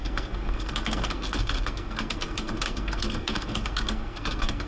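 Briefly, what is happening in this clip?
Typing on a computer keyboard.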